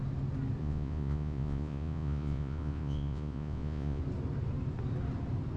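Steady low rumble and hum of a large store's background noise, with no single event standing out.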